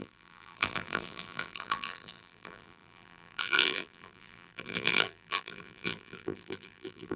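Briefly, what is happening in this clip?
Steel parts clinking and knocking as a welded metal stand is handled and fitted together, many separate clanks.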